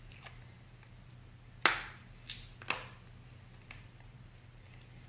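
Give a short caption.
A few sharp clicks and taps as an iPhone 6 is handled and pressed by hand.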